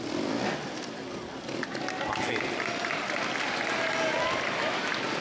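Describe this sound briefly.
Trials motorcycle engine revving in short bursts as the bike climbs over logs, with a crowd murmuring in the arena.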